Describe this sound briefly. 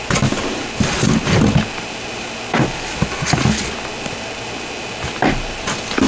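Sealed, shrink-wrapped trading-card boxes being handled, stacked and set into a cardboard case.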